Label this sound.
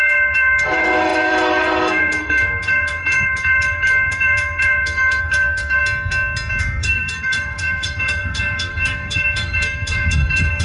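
crossing bell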